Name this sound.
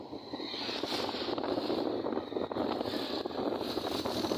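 vehicle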